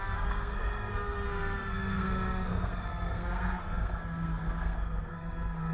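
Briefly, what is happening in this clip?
Engine on a test run, running steadily.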